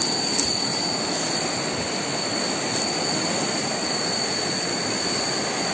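Steady rush of a shallow, rocky river flowing, with a constant high insect trill running over it.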